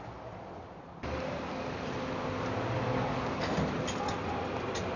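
City street traffic noise, a steady road hum that comes in suddenly about a second in. Light clicks and clinks sound over it in the second half.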